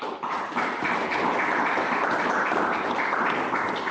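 Audience applauding; the clapping breaks out suddenly and holds steady and loud.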